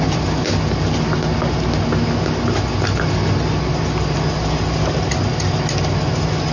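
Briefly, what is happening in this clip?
Sharp plastic clicks from a PVC junction box cover being fitted and closed.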